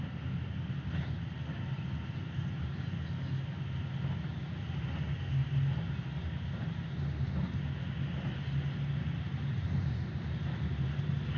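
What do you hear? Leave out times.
Keikyu 1000-series electric train running at speed, heard from inside the front car.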